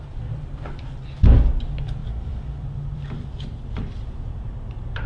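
Hand grease gun being worked on the grease fitting of a cordless ratchet's head: one sharp knock about one and a half seconds in, then a few light clicks of metal on metal.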